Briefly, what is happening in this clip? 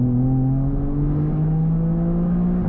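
Toyota GR Corolla's turbocharged 1.6-litre three-cylinder heard from inside the cabin, revving up in long rising pulls and dropping back repeatedly as the car accelerates hard and lifts between cones.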